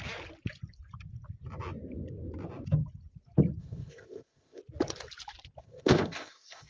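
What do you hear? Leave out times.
Low rumble of wind on the microphone and water slopping against a small wooden boat, with several sharp knocks and clicks.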